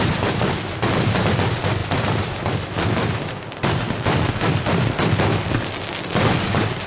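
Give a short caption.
Weco 500 g firework cake firing a fast, unbroken barrage of shots, its launches and star bursts running together into a dense string of sharp bangs and crackles.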